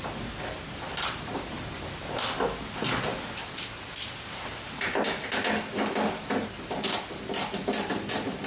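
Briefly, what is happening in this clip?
Irregular metallic clicks, knocks and rattles of hand tools and a car's door check strap being worked inside the door shell as the strap is unbolted and pulled out through the speaker opening.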